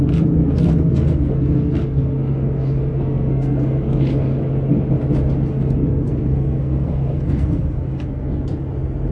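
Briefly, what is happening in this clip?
Class 158 diesel multiple unit under way, heard from inside the passenger saloon: a steady low drone from the underfloor diesel engine over the rumble of the wheels on the track.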